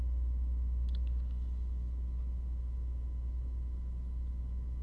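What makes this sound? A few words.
hum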